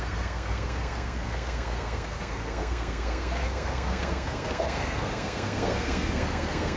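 Steady low rumble and rushing noise of a vehicle driving over a wet floor.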